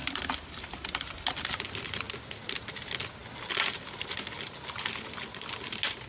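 Small dark chunks dropping onto a bowl of whipped slime: a faint patter of light clicks as they land on the slime and on each other, with two louder clicks about three and a half and five and a half seconds in.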